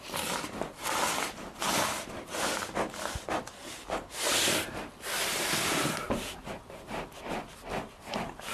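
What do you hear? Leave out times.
PIR foam insulation board edged with foil-backed foam tape being pushed into a timber stud cavity: irregular rubbing and scraping of foam and foil against the wood, with short sharp scrapes and knocks throughout as the tape is squeezed to close the gap around the board's edges.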